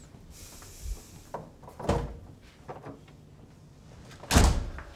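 Hotel room door shutting with one heavy thud about four seconds in, after a few lighter knocks.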